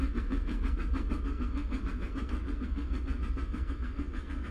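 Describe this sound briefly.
Miniature steam locomotive chuffing steadily as it hauls a train of coaches, with a low rumble of wheels on the rails.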